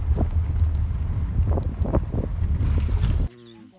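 Wind buffeting a handheld phone microphone: a loud, low rumble that swells in gusts, cutting off abruptly about three and a half seconds in, after which faint voices are heard.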